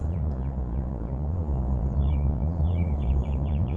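Outdoor ambience: a steady low rumble, with a small bird chirping a quick run of short, slightly falling notes in the second half.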